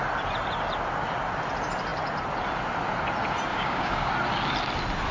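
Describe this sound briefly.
Steady rushing outdoor ambience with a few faint, short, high bird chirps scattered through it.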